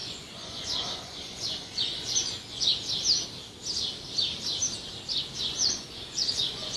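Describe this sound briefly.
Morning chorus of many small birds chirping at once: a dense, continuous stream of high, quick chirps.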